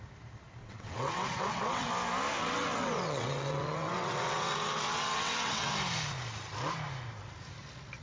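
Motorcycle accelerating hard from a standstill. The engine's pitch climbs, drops sharply at a gear change about three seconds in, then climbs again more slowly before the sound fades as the bike pulls away.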